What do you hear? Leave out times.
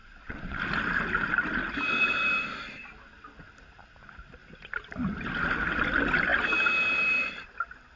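Scuba diver breathing through a regulator underwater.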